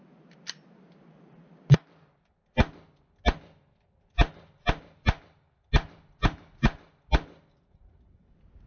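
Handgun shots: ten sharp cracks at a steady pace of roughly two a second, with a fainter single crack shortly before the string starts.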